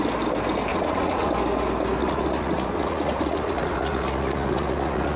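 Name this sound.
horse hooves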